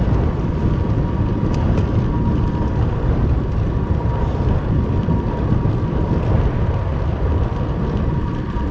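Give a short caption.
Wind rushing over the microphone with rolling road noise while cycling along, under a thin steady whine.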